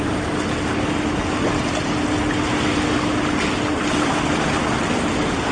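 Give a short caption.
Wind on the microphone and harbour water washing against breakwater rocks as a large container ship passes.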